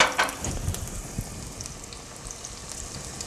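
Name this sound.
frying food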